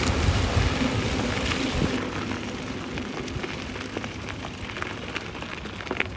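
Mountain bike ridden on a dirt road: tyre noise and scattered light rattling clicks, fading as the bike moves away.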